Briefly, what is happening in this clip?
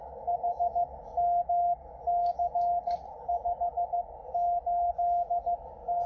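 Morse code (CW) from the W1AW ARRL code-practice bulletin, received on a Yaesu FTdx10 transceiver on the 80 m band: a single steady beep keyed on and off in dots and dashes at a brisk pace. Behind it is a band of receiver hiss, narrowed by the radio's 500 Hz CW filter.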